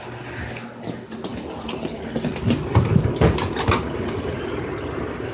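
Handling noise from a handheld phone being carried about: scattered knocks and clicks over a rubbing rustle, with several sharper knocks in a cluster about two and a half to three and a half seconds in.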